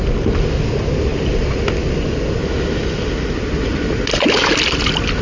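Steady low rumble of wind and water around an inflatable boat, with a short splash about four seconds in as a small largemouth bass is let go back into the lake.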